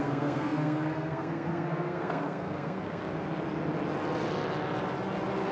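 Racing car engines running on the circuit beside the pits, a continuous blend of engine notes that shift slowly in pitch.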